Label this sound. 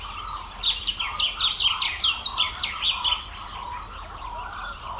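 songbird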